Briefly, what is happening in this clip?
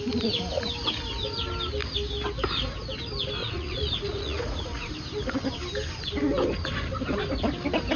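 Domestic chickens clucking, with a busy run of high, short peeps throughout and a low rumbling noise underneath.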